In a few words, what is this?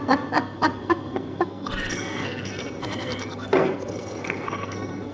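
laughter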